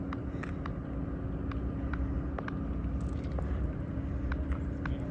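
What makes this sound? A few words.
engine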